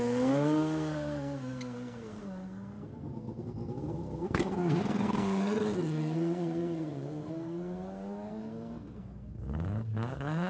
Sound effects > Vehicles
Rally Car Takeoff
2026 Noosa HillClimb Race, Various engines, V8, Rotary, Boxers. DPA lav mic, h5 Zoom,
takeoff, field-recording